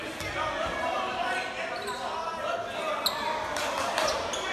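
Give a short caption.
Basketball game in a gym: a ball bouncing on the hardwood floor with players' and spectators' indistinct voices echoing around the hall.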